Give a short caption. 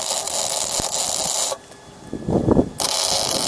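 Electric arc welding on steel.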